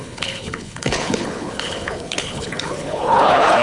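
A table tennis rally: a quick series of sharp clicks as the ball is struck with the bats and bounces on the table. About three seconds in, the crowd breaks into applause and cheering as the point is won, with a man's voice calling out near the end.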